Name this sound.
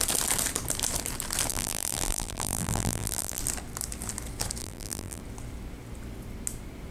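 plastic wrapper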